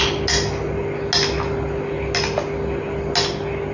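Metal spoon clinking against a glass bowl while stirring thick yogurt raita: about seven irregular clinks, the loudest half a second in, over a faint steady hum.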